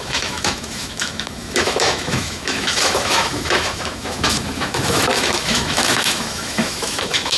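Light rustling of paper and cloth being handled, with scattered small clicks and taps throughout.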